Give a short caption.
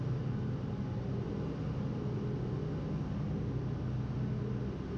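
New Holland tractor engine running steadily, heard from the cab, while a tipping trailer is raised by its hydraulics to unload grain.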